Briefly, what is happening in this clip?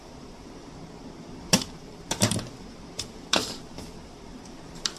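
Plastic wrap and foil layers of a cellphone battery being peeled and torn apart by hand: irregular crinkling with sharp crackles and clicks.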